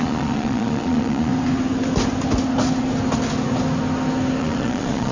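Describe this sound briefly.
Steady mechanical hum.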